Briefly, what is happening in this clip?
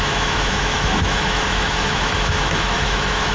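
Steady low hum and hiss of background room tone, with a few faint taps spread through it.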